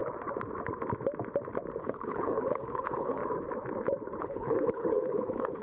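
Sound recorded underwater: a steady muffled rush of moving water, with many scattered sharp clicks and crackles.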